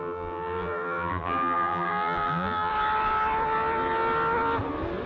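Porsche 997 GT3 Cup rally car's flat-six engine at full throttle, approaching. Its note climbs, breaks off for a moment about a second in, then holds high and loud until it drops away about four and a half seconds in.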